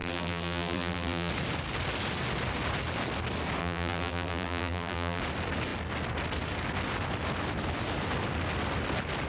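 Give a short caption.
Loud, steady wind rush on the action camera's microphone from a Bajaj Boxer 100cc motorcycle at cruising speed, with its single-cylinder four-stroke engine running underneath.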